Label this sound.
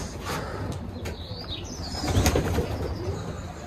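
pigeon wings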